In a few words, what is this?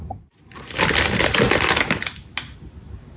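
snack bag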